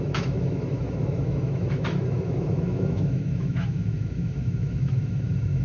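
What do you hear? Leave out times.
Propane burner of a home foundry furnace running with a steady low rumble, a few faint clicks over it.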